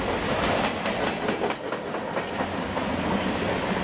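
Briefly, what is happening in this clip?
Freight cars of a mixed freight train rolling past close by.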